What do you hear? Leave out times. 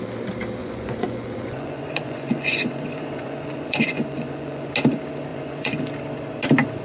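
A kitchen knife cutting through a block of tofu, the blade knocking sharply on a wooden cutting board, about half a dozen single strokes. Later, a steady low hum with a few light clatters of kitchenware.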